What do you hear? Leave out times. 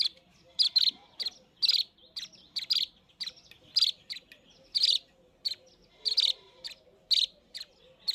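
Two hand-fed fledgling birds chirping.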